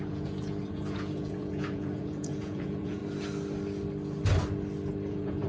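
Asko washing machine's drum turning the drained, wet load ahead of its first spin, the motor giving a steady hum with faint swishes of tumbling laundry. A single heavy thump comes about four seconds in.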